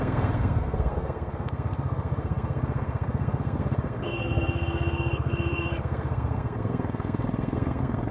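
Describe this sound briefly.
Royal Enfield motorcycle engine running steadily under load, pulling up a steep, rough dirt track, with tyre and road noise.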